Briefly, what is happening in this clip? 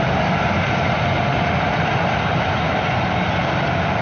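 Dasmesh combine harvester running at working speed while cutting and threshing.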